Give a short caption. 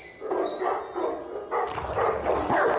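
Several dogs barking, yelping and whining over one another.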